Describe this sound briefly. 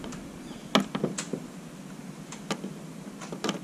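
About a dozen light clicks and taps at irregular intervals, as a screw on a cordless drill's bit and a plastic camera mount are knocked and shifted against a bus's sheet-metal side while the screw is being lined up; the drill motor is not running.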